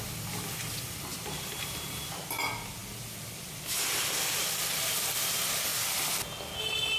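Ground masala paste hitting hot oil and fried onions in a metal pot: a sudden loud sizzle about three and a half seconds in that lasts a couple of seconds, then settles to a quieter bubbling fry. Before it, gentle frying with a steady low hum underneath and a single click.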